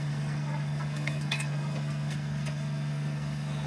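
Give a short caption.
Steady low machine drone, like an engine running nearby, with a few light metallic clinks from work on a steel gear assembly.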